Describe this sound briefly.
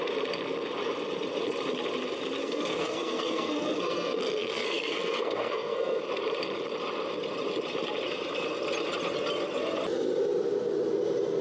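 RC model tanks driving, with a steady whine from the electric drive motors and gearboxes and a rattle of tracks.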